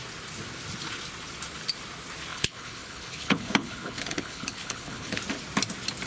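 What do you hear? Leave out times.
Irregular light metallic clicks of a wrench being handled and fitted onto a suspension bolt, over a steady background hiss.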